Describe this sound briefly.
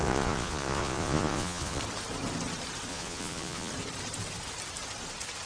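Heavy rain with rolling thunder.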